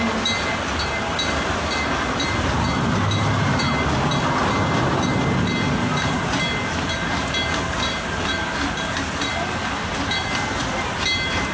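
Small live-steam locomotive passing at low speed with its open passenger cars, the running noise loudest as the engine goes by about three to six seconds in, with a series of light regular ticks.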